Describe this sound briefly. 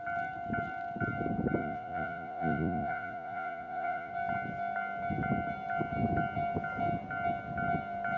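Japanese level-crossing warning bell ringing without a break, a fast pulsing clang held on one steady pitch, over irregular low knocks and rumble.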